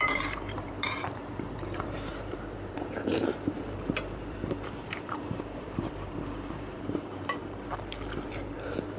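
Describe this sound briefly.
Close-miked eating: a metal spoon and fork clinking and scraping irregularly on a ceramic plate, with chewing of bakso meatballs and rice in between.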